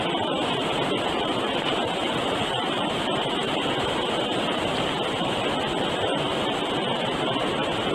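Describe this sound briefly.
River water rushing steadily over rocky ledges: a constant, even wash of sound.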